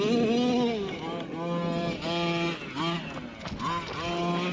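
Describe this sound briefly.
Gas two-stroke engine of a Losi MTXL 1/5-scale RC monster truck revving up and down again and again as the truck is driven hard over rough ground.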